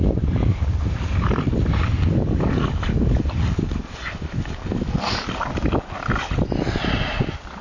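Two dogs, a Staffordshire Bull Terrier and a Tervueren, growling at each other in rough play, louder in the first half.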